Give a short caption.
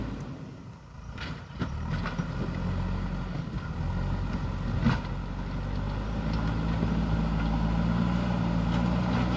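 JCB backhoe loader's diesel engine working under load as the front bucket pushes spoil along the road.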